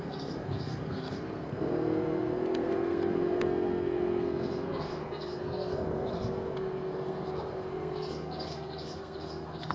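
Off-road rally 4x4's engine running hard, its note stepping up about one and a half seconds in and then holding steady. Small birds chirp in quick repeated calls above it.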